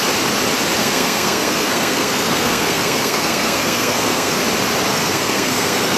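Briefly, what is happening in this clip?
Steady rush of water running in a concrete spring-fed water tank.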